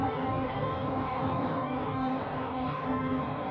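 Diesel-hauled coal train crossing a bridge: a steady engine drone with several held tones over the continuous rumble of coal hopper wagons rolling on the rails.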